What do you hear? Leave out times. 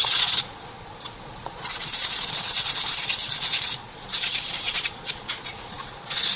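Rubbing and rasping noises come first, with two longer hisses, as small metal toy parts are handled and prepared on paper.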